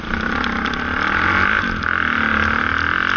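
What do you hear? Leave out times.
Dirt bike engine running under way on a wet dirt trail, heard from on the bike.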